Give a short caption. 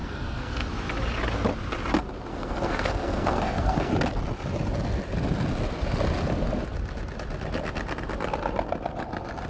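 Skateboard wheels rolling over stone-tile paving, a continuous rumble with quick, regular clicks as the wheels cross the joints between the tiles.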